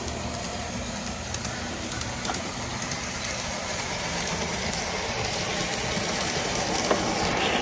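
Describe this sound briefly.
Märklin 88250 Z-scale ETA 150 railcar model running on its track: a faint, steady whir and rattle of the small motor and wheels.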